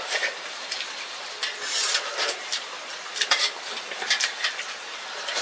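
A metal utensil scraping and clinking irregularly in a pan as noodles are stirred, over a faint frying hiss.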